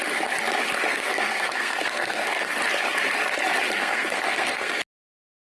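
Large audience applauding steadily, a dense mass of clapping that cuts off suddenly near the end.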